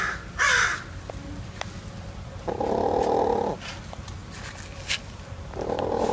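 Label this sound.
chicken and crow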